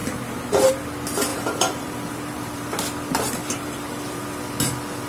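Steel ladle stirring diced raw banana in a nonstick frying pan: a string of irregular scrapes and knocks of metal against the pan, over a steady low hum.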